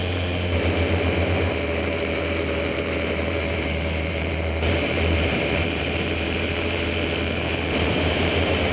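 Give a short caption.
Paramotor's backpack engine and propeller running steadily in flight, its pitch drifting slightly and swelling briefly a few times, with wind buffeting the microphone.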